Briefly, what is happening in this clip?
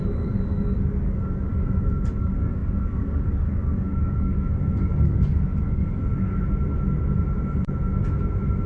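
A Stadler RABe 515 'Mutz' electric multiple unit pulling away and accelerating, heard from inside the driver's cab.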